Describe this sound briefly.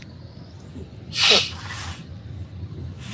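Steady low rumble of a moving van's cabin.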